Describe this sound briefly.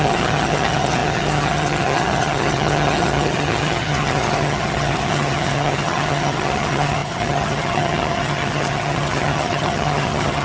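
Farm tractor engine running steadily while raking hay, with a steady whine above the engine sound that sinks slightly in pitch.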